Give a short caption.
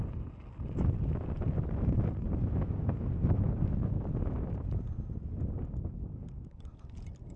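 Mountain bike being ridden over rough trail.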